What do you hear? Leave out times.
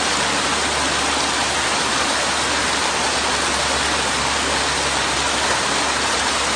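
Waterfall rushing with a steady, even roar of falling water.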